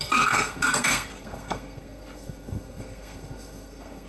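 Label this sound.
fork and bowl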